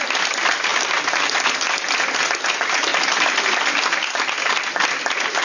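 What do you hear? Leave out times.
Crowd applauding: many people clapping at a steady level.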